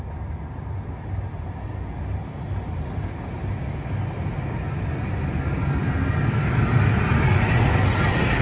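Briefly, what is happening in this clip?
Narrow-gauge steam locomotive JŽ 73 019 approaching and passing, its rumble and clatter growing steadily louder.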